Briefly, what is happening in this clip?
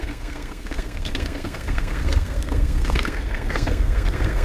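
Trek Remedy 9.7 full-suspension mountain bike riding down a rough dirt trail: tyres rolling over dirt and stones with irregular clicks and clatters from the bike over bumps.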